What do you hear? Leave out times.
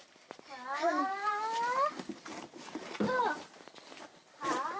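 Children's high-pitched rising cries and squeals, with sharp thumps of hands and feet striking swinging cardboard boxes.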